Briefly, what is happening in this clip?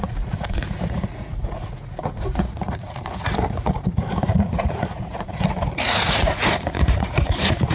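Plastic wrapping and paper of a toy blind box crinkling and tearing under the fingers, in irregular bursts of rustling and sharp crackles as the packaging is pulled open by hand.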